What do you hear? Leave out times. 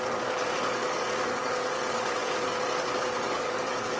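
Machine spindle running with a 1/8 inch twist drill boring through two pieces of 5/8 inch metal round stock: a steady whirr with one constant mid-pitched hum.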